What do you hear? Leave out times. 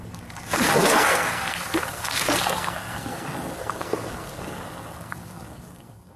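Underwater water ambience: a steady low hum under gurgling water.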